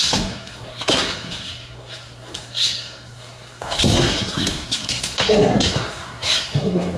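A husky-type wolf dog play-wrestling on a hard floor: thumps and paw scuffles, the loudest thump about four seconds in, then two short animal calls near the end.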